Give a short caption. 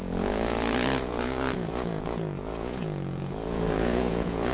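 Dirt bike engine ridden hard, revving up and falling back again and again as the rider shifts and works the throttle over rough ground. Wind noise and rattling clatter run under it.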